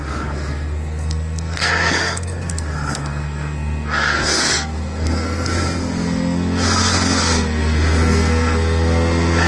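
Kawasaki KLR 650's single-cylinder engine idling steadily, with a few short hissing bursts over it, the loudest about four and a half seconds in.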